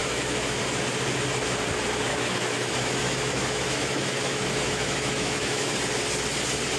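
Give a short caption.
Steady running noise inside a passenger coach of the steam-hauled SL Ginga train, heard through the closed window: an even rumble of the train rolling on the rails with a steady hum under it.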